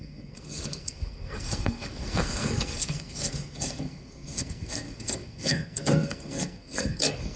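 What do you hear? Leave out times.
Screwdriver working the small screws of a sealed-beam headlight's retaining ring: irregular scraping and rasping of the tip in the screw heads, with scattered clicks and knocks of metal.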